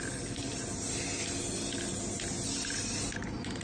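Aerosol spray-paint can spraying in a steady hiss, held close to the canvas, stopping a little over three seconds in, followed by a few light clicks.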